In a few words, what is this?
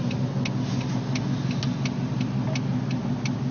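turn signal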